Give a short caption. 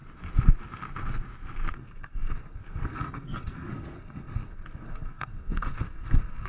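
Aluminium chequer-plate loading ramps being slid out and set down on gravel: scraping and irregular metallic knocks.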